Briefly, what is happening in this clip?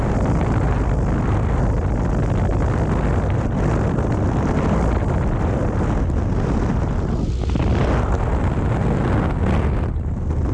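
Light single-engine airplane's engine and propeller running steadily in flight, heard from a camera mounted on the tail, with heavy wind buffeting the microphone.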